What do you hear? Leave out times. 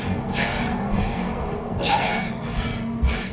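A man breathing hard and noisily from the effort of side lunges.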